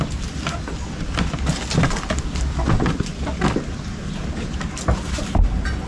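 Irregular footfalls, knocks and taps on wooden planks and a slatted shed floor. There is one heavy thump about five seconds in and two lighter ones near the end.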